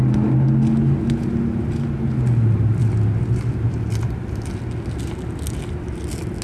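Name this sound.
vehicle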